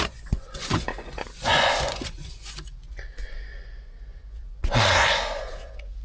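A man sighing heavily in frustration, twice: about two seconds in and again about five seconds in. Scattered light clicks and knocks run between the sighs.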